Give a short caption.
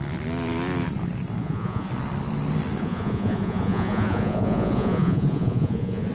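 Pit bike engine revving hard while the bike is ridden, its pitch repeatedly climbing and dropping with throttle and gear changes. It grows louder and quieter as the bike moves nearer and farther away.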